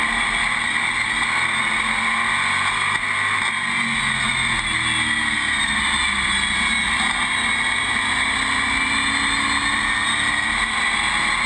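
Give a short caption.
A stock car's engine running hard during a race, heard from inside the cockpit. Its pitch falls and rises again in slow swells a few times.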